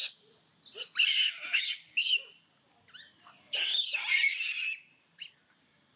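Long-tailed macaque screaming, shrill and harsh, in bouts: a short scream at the start, a run of screams from about one to two and a half seconds in, and one longer scream about four seconds in that lasts about a second.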